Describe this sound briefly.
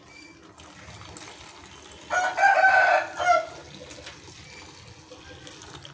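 Milk being poured into a pan of simmering vermicelli payasam, a faint steady pour.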